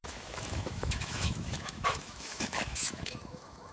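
A dog's sounds close by, among low rumbling and a few short sharp noises, with a brief hiss about three seconds in.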